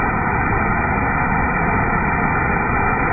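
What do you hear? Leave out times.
Small waterfall pouring onto rocks into a pool: a steady rush of falling water.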